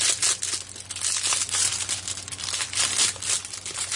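Clear plastic bag crinkling and rustling in irregular crackles as hands handle and open it.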